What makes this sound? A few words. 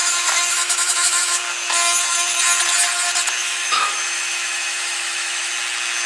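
rotary tool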